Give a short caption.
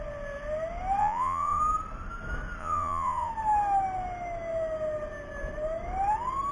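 Fire-rescue truck siren wailing.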